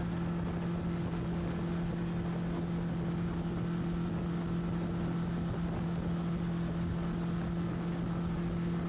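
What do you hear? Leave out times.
Motorboat engine running at a steady speed, heard from on board as a constant, unchanging low drone.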